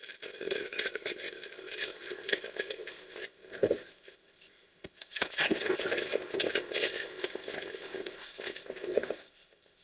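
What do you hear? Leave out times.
Pressed bars of gym chalk and kinetic sand being snapped, crushed and crumbled by hand into loose powder: dry, gritty crunching and crackling. It comes in several bouts with brief pauses between them.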